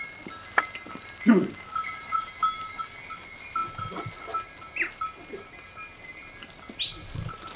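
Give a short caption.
A flock of sheep on the move, small sheep bells tinkling on and off.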